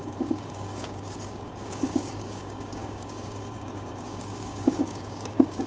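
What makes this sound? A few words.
leather handwork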